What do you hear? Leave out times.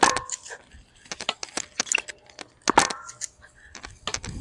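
Tennis balls struck by rackets in a forehand drill on a hard court.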